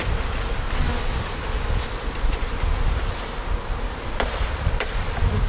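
A swarm of honey bees buzzing as a package of bees is shaken out into a hive. About four and a half seconds in, two sharp knocks half a second apart as the wooden bee package is whacked to knock the bees loose.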